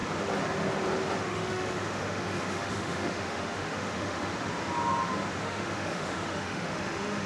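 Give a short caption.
Dallas Area Rapid Transit light rail train running, heard from inside the car: a steady rumble and low hum.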